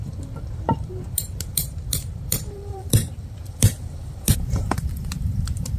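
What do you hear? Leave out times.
Wood campfire crackling, with a string of sharp, irregular pops.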